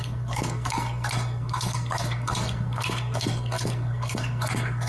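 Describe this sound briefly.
A pit bull lapping water from a bowl.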